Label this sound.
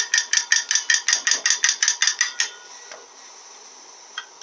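tapping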